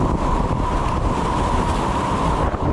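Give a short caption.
Whitewater rapids rushing around a kayak, a steady loud rush of water.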